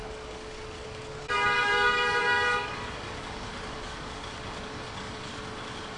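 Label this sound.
car horn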